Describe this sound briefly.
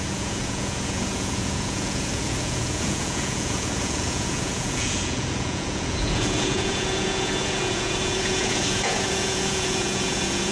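Steady hum of a large SMC hydraulic press and its hydraulic system in a factory hall.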